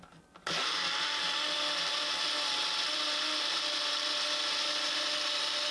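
Personal push-down blender pressed onto its base with a couple of light clicks, then starting abruptly under a second in and running steadily with a whine, grinding rolled oats, eggs and milk into pancake batter.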